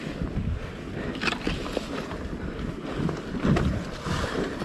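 Wind rumbling on the microphone and dry leaves and twigs crackling under a slowly rolling dirt bike, with a few sharp cracks, the loudest about a second in.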